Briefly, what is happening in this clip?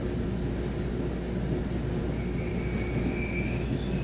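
EXO commuter train running at speed, heard from inside a passenger coach: a steady rolling rumble with a low, even hum.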